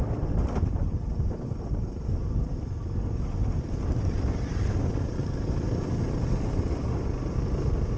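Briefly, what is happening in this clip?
Suzuki DR350SE single-cylinder four-stroke trail bike engine running steadily under way on a dirt track, heard under heavy wind buffeting on the microphone.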